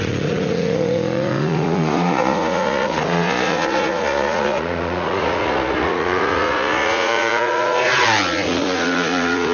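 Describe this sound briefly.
1000 cc superstock racing motorcycles at full race pace. Each engine's note climbs in steps as it shifts up and drops away under braking and downshifts, over several passes.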